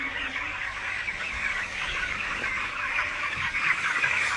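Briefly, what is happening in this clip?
A large flock of young broiler chickens peeping and chirping together in a dense, steady chorus of overlapping high calls.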